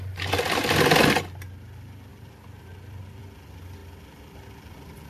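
Industrial sewing machine stitching a seam in a short run of about a second, then stopping, leaving its motor humming steadily at a low level.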